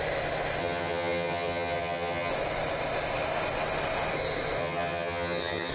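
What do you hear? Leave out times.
Air escaping through the open valve of a 1988 inflatable toy boat as it deflates: a faint hiss with a thin, wavering whistle.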